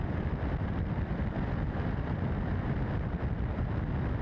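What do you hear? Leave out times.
MD600N helicopter in steady cruising flight: an even, unbroken rush of turbine and rotor noise.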